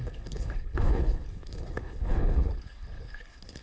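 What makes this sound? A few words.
water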